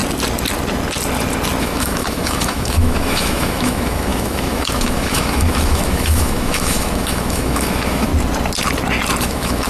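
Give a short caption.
Close-miked eating.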